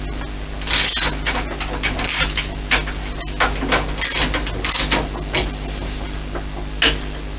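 Irregular clicks and short scraping sounds of metal motorcycle parts being handled, as a fork leg is fitted into the yokes. They come in a cluster over the first few seconds, with a single click near the end.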